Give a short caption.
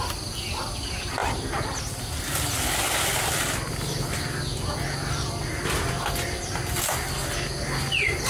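Outdoor rural ambience.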